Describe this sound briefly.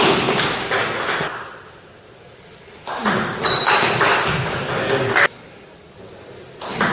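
Table tennis rallies: the celluloid ball clicking off the rackets and bouncing on the table, in three stretches of play with short lulls between.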